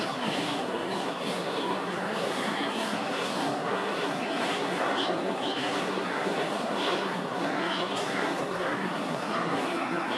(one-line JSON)
{"title": "Bu Halimas Tomb, New Delhi, India - 02 Bu Halimas Tomb", "date": "2016-01-11 09:44:00", "description": "Morning soundscape: birds, workers, distant trains etc.\nZoom H2n + Soundman OKM", "latitude": "28.59", "longitude": "77.25", "altitude": "217", "timezone": "Asia/Kolkata"}